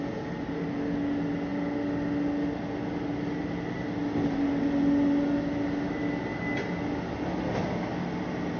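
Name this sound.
tow truck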